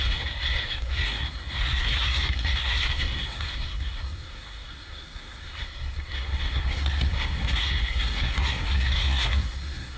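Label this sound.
motorcycle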